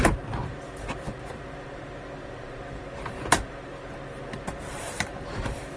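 Paper trimmer cutting a sheet of patterned paper: a few short scrapes and clicks as the blade carriage slides along its rail, with paper handled between them.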